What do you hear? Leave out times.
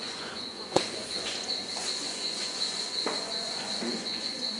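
A steady, high-pitched cricket trill.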